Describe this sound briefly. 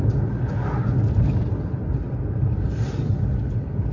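Steady low rumble of road and engine noise heard inside a moving car's cabin, swelling slightly a few times, with a few faint clicks.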